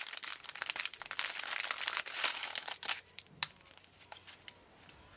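Clear plastic packaging bag crinkling as it is handled and opened by hand: dense crackling for about the first three seconds, then only a few scattered crackles.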